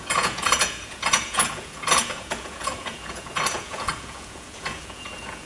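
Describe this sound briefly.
A metal G-clamp being screwed tight onto a plywood board at a bench edge.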